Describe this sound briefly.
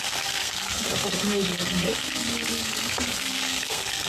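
Chicken drumsticks deep-frying in hot oil in a black iron pan, sizzling steadily with a dense crackle of spitting oil, while a steel spatula stirs and turns the pieces.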